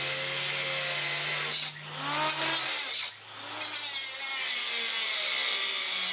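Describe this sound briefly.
Electric angle grinder cutting steel, its whine wavering in pitch as the disc bites, with four brief dips where it eases off the work.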